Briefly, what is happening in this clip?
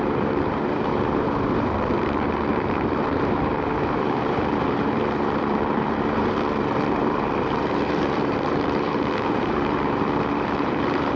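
MBB BK117 B-2 twin-engine rescue helicopter hovering, its rotor and turbines running steadily without change.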